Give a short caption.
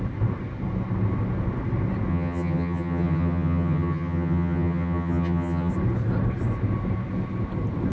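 Car engine and road noise heard inside the cabin while driving: a steady low drone.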